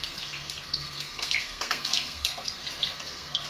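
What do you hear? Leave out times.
Potato chips deep-frying in hot oil in a wok: a steady sizzle with scattered crackles.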